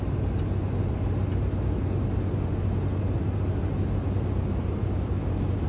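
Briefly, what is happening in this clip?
Steady cabin drone of a Cessna 208 Caravan's Pratt & Whitney PT6A turboprop engine and propeller on approach, heard from inside the cabin: a strong, even low hum over a dense rushing noise.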